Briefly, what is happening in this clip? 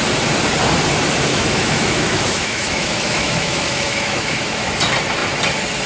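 Automatic rollover car wash running: a large rotating brush scrubs a car's body, with machine hum and the rush of brush and water making a steady loud noise.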